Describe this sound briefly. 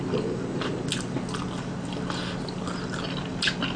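A person chewing a mouthful of food close to the microphone.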